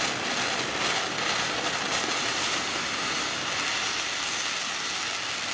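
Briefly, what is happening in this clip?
Phantom Fireworks Thunder Fest ground fountain burning.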